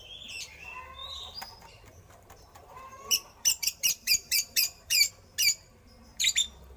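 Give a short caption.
Oriental magpie-robin (kacer) singing in a cage.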